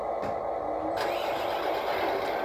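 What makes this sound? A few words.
RC truck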